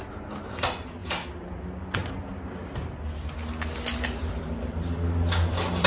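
Scattered light clicks and knocks of handling against the range's metal frame, over a low steady hum.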